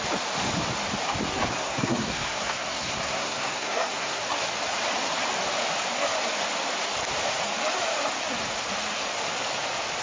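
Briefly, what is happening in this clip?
Fast-flowing creek water rushing steadily, with irregular low wind buffeting on the microphone.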